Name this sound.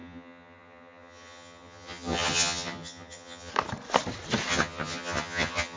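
paper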